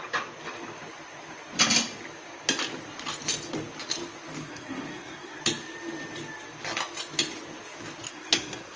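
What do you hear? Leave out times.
Metal spatula knocking and scraping against a stainless steel pot while stirring crab and vegetables, in irregular clinks all through.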